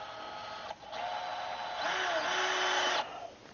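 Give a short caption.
Cordless drill/driver driving screws to fasten L brackets to the underside of a countertop.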